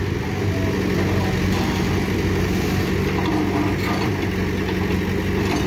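JCB backhoe loader's diesel engine running steadily under load as the backhoe bucket digs into hard, compacted ground.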